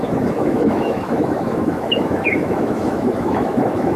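Woodland ambience: a steady low rushing, crackling noise, with two short high chirps from a bird a little after halfway.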